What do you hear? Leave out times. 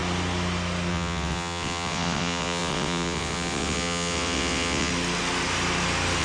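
Stand-on zero-turn lawn mower's engine running steadily while mowing.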